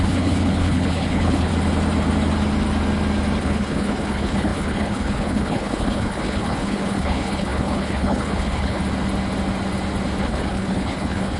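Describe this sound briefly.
A 2006 Chevrolet 3500's V8 engine idles steadily, heard from the open engine bay.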